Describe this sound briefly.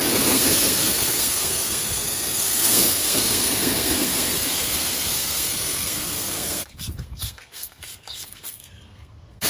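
Pressure washer's jet of water spraying onto car body panels, a steady hiss.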